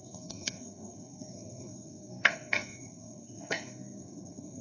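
A cricket chirping steadily in a fast, high, even trill, with a few light clinks of utensils against a steel mixing bowl, the loudest about halfway through.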